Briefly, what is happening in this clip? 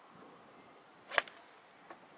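Golf driver striking a ball off the tee.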